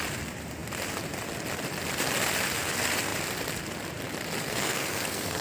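Rain and gusting wind beating on a thin nylon tent, heard from inside, the noise swelling and easing with the gusts as the tent sways.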